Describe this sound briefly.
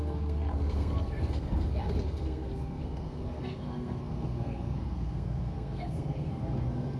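Inside a 2007 New Flyer C40LF bus with a Cummins C Gas natural-gas engine on the move: a deep engine drone with a whine that climbs in pitch, drops back and climbs again several times as the bus pulls through its gears.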